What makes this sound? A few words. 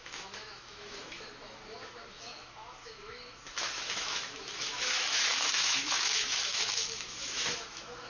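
card wrapper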